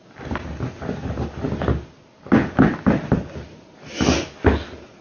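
Footsteps of chunky, lug-soled leather Chelsea boots on a tiled floor: soft shuffling at first, then a quick run of sharp heel knocks about halfway through. A short breathy hiss follows just after four seconds in.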